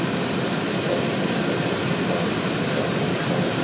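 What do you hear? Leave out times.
Automatic car wash air dryers running, heard from inside the car: a steady rushing noise as the water is blown off the windshield.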